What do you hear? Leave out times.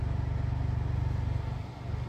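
2018 Honda Accord engine idling: a low rumble that swells and dips unevenly in loudness.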